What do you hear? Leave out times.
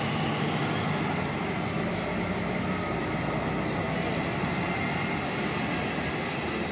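SA135 diesel railcar, a Stadler Regio-Shuttle RS1, departing.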